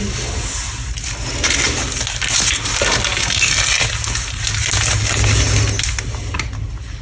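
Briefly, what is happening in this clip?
Plastic crinkling and rustling as it is handled, in bursts, with a few sharp clicks and light knocks.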